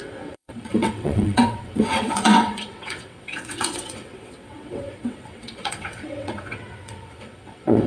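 Metal ladle stirring and scooping cooked toor dal in an open aluminium pressure cooker: wet slopping of the thick liquid with light clinks of metal on metal, the sharpest about two and a half seconds in and another near the end.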